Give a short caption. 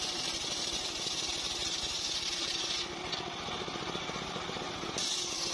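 Homemade table circular saw running steadily, its spinning blade ripping lengthwise through teak logs. A steady hum runs under a harsh cutting hiss that changes abruptly several times.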